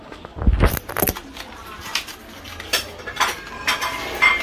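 Packaging being handled: a small cardboard box and plastic-bagged faucet parts knocking and rustling in a cardboard carton. A few sharp knocks about a second in, then scattered lighter clicks and rustles.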